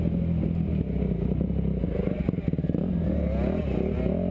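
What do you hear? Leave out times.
Motocross dirt bike engine, heard up close from the riding bike. It revs up and drops back again and again as the rider accelerates, shifts and rolls off over the track's hills and jumps.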